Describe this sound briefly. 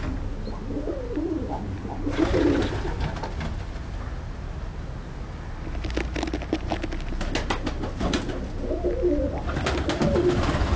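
Dönek pigeons cooing over and over inside their coop, with clusters of sharp clicks and scuffles among the birds.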